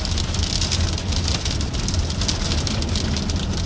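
Storm inflow wind buffeting the microphone: a steady low rumble with a fluttering hiss over it.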